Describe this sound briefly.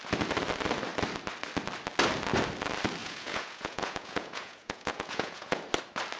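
Bottle rockets fired en masse from a beehive rocket launcher, a dense, unbroken barrage of bangs and whizzing.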